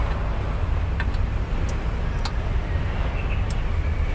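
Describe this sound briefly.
Small metal clicks and a short rattle as a nut and washer are handled and threaded onto a bolt on a truck's brake chamber.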